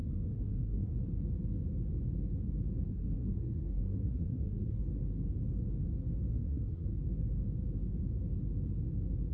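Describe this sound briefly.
Steady low rumble of engine and airflow noise inside the cabin of an Airbus A320 airliner in flight.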